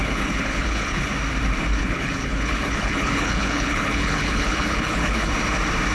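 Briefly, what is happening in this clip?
Motorcycle engine running under way.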